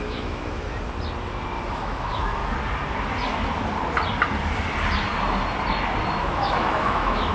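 Busy city street ambience: a steady rumble of traffic under repeated short, high chirps from small birds.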